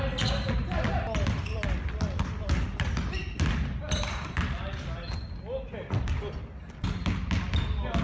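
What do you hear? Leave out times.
Basketballs dribbled hard and fast on a hardwood gym floor: a dense, irregular run of bounces from several players at once.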